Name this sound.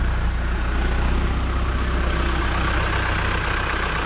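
dozer engine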